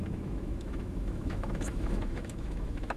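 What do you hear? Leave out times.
Engine of a snowplow-equipped SUV running under load as it backs out of and works against a deep snowbank.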